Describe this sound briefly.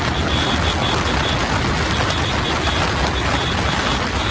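Yamaha sport motorcycle running at highway speed, its engine drone mixed with heavy wind rush on the camera microphone.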